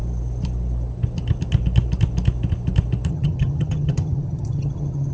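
Computer keyboard keys tapped rapidly and repeatedly, short sharp clicks at about six or seven a second for about three seconds, over a steady low hum.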